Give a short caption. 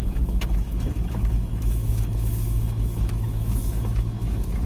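4WD engine and drivetrain heard from inside the cab as a steady low drone while the vehicle crawls up a rocky track under load.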